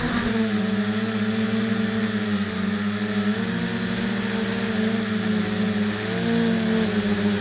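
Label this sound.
drone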